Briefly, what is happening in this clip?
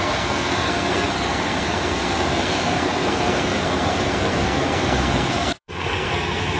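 Tractor-driven sesame thresher running steadily.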